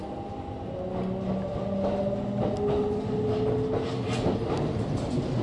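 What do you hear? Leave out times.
Kintetsu electric train heard from inside the car as it pulls out of a station: the motors' whine climbs in pitch in steps while it accelerates.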